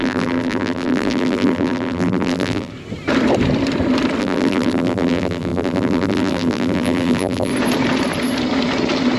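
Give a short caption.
Mountain bike ridden fast down a dry dirt trail: tyre noise over dirt and roots with the bike rattling and knocking over bumps, and a steady low hum underneath.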